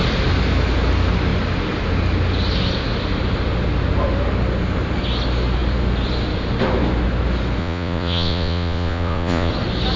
沿海公路312號, Linbian Township, Pingtung County - Late night street
Night outside the convenience store, Late night street, Traffic sound, Seafood Restaurant Vendor, Bird cry
Binaural recordings, Sony PCM D100+ Soundman OKM II